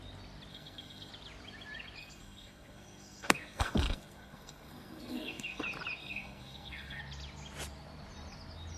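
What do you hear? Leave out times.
Outdoor ambience of birds chirping in short, scattered calls over a steady low rumble.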